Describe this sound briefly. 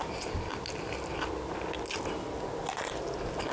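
A person eating close to the microphone.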